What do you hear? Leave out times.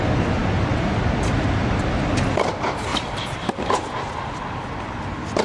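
Tennis rally on an indoor court.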